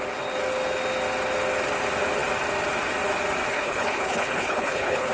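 Vintage film projector running: a steady mechanical whir with a constant hum.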